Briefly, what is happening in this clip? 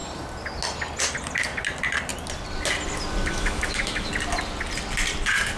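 Raw potatoes grated by hand on a metal grater into a stainless steel bowl.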